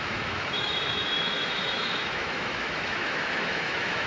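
Heavy rain falling steadily on a flooded street: a continuous, even hiss. A brief thin high-pitched tone sounds faintly about a second in.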